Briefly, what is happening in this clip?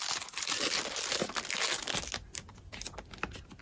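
Paper packing crinkling and rustling as a cardboard product box is pulled out of a gift box filled with shredded paper filler.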